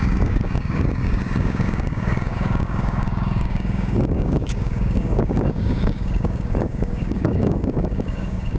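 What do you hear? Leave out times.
An engine running steadily at a constant speed.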